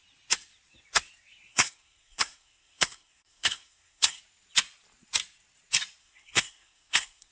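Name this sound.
garden hoe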